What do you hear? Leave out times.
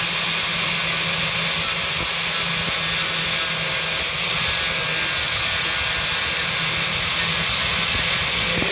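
Grinder running steadily with its disc pressed against the old weld on an aluminium aircraft fairing, grinding the weld down flat to prepare it for re-welding.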